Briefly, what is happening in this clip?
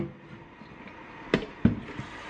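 Kitchen handling sounds: a plastic water pitcher and other hard objects knocking as they are moved and set down.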